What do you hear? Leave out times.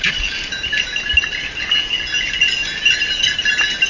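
Hunting dogs' collar bells jingling continuously as small dogs tug at a dead wild boar.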